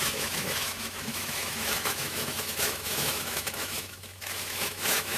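Tissue paper rustling and crinkling as it is carefully unfolded from around a cardboard box, with a short lull about four seconds in.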